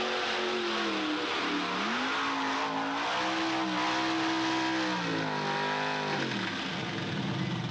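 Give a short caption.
Lifted Chevrolet pickup's engine revving hard as the truck churns through deep mud, its pitch dipping and climbing again.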